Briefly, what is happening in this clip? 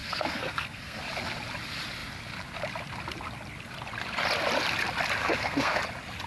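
Splashing and sloshing of shallow muddy water as a person wades and moves bundles of dry palm fronds, with rustling and crackling of the fronds.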